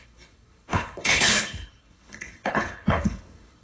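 A small wooden rolling pin rolling out dough on a wooden countertop: several short spells of rumbling and rubbing with knocks of the pin against the wood, the loudest about a second in.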